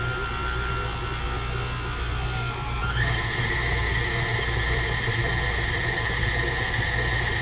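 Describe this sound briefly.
A few sharp clicks and knocks.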